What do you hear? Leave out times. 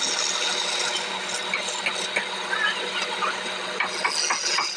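A hand-held turning chisel cuts a spinning teak blank on a wood lathe, making a steady scraping hiss as shavings come off, over the steady hum of the lathe.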